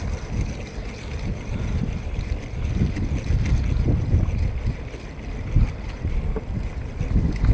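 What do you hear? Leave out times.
Wind buffeting the microphone on an open seashore: an uneven low rumble that swells and fades in gusts.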